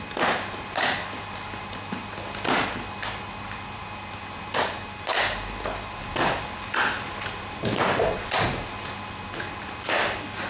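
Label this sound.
finger snapping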